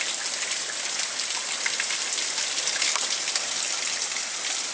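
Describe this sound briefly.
Water raining down in many thin streams and drips from a rock overhang, splashing onto the stones below as a steady, rain-like pattering.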